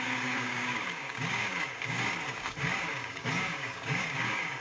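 Black+Decker countertop blender running at full speed, crushing ice with Kool-Aid and vodka into a slush. The motor holds a steady pitch for about a second, then dips and recovers about twice a second.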